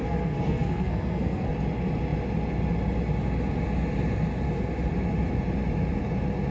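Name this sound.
aircraft engine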